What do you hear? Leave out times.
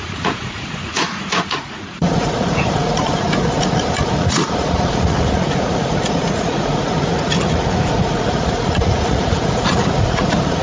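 Metal tools clinking and clanking against engine parts.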